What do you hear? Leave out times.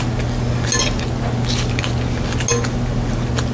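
Metal fork clinking and scraping on a ceramic plate while picking up spinach salad, with close-up crunchy chewing of the salad in between.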